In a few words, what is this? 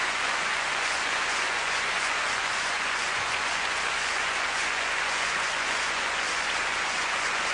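audience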